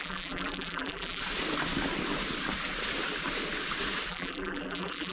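Steady rush of flowing water, with scattered light ticks at irregular moments.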